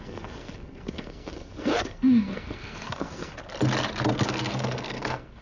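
Rummaging in a handbag, then makeup items clattering out of a pouch onto a table in a quick run of small clicks and knocks. A low steady tone sounds under the clatter for about a second and a half near the end.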